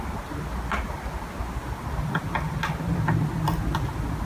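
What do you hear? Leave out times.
Woodpecker pecking at wood.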